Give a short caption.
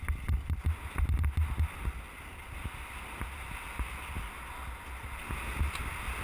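Skis running on snow.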